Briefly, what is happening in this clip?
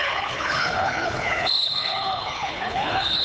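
Youth basketball game in a gym: a basketball bouncing on the hardwood and sneakers squeaking, with spectators' voices and shouts echoing around the hall.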